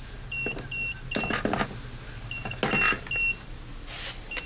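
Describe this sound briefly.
Car warning chimes beep repeatedly.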